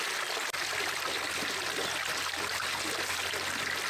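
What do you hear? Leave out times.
Shallow, rocky stream flowing over and around stones, giving a steady, even sound of running water.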